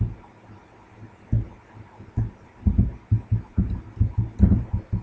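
Computer keyboard being typed on, heard as irregular dull low thumps as the password is deleted and retyped.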